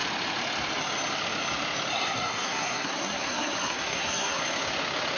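Fire engine's diesel engine running steadily as the pumper drives slowly past.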